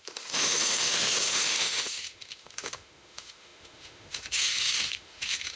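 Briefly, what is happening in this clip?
Thin clear plastic LEGO parts bags crinkling as they are handled and pulled at to open them.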